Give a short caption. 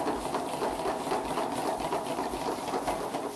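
Beef strips, onion and tomato sizzling and crackling in a hot wok over a high gas flame, stirred and tossed with a wooden spoon.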